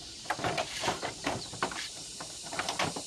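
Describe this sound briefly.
Scattered clicks, knocks and light rattles from hands working on an Angel 100 underbone motorbike's plastic body panels and fittings, over a steady high hiss that drops out and comes back a few times.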